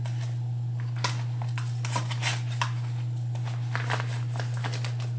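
Rustling and short clicks of wrapped food and containers being handled and packed into a zippered insulated lunch bag, over a steady low hum.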